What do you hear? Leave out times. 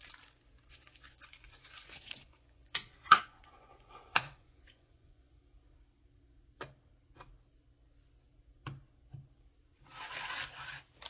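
Small plastic and vinyl toy figures being handled and set down on a tabletop.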